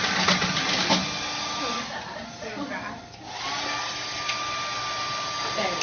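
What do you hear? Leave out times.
Handheld hair dryer blowing with a steady whine, switched on and off in four long runs with short breaks between. Its pitch rises as it starts and falls away as it stops.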